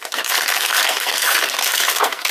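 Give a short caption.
Crinkling and tearing of a metallised foil antistatic bag being handled and opened, with light taps from cardboard box handling. The crinkling comes in two long dense stretches.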